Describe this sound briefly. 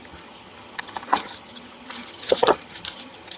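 A few sharp clicks and knocks of a screwdriver and plastic trim being handled at a car's rear parcel shelf.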